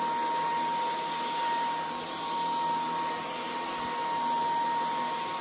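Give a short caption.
Hompany cordless stick vacuum's motor running with a steady whine and rush of air as its floor head is pushed over carpet.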